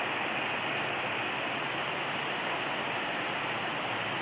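Whitewater rapids of the Arkansas River rushing over rocks in a steady, even rush of noise.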